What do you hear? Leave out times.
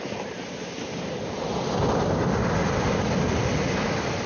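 Ocean wave breaking and washing up a sandy beach against boulders.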